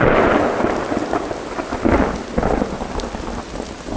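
Rain falling steadily in a forest, with a low rumble underneath. It starts suddenly, is loudest at the start, and swells again a few times.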